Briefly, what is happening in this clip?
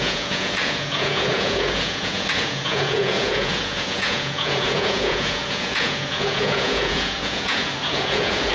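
Multihead weigher running on small MSG granules.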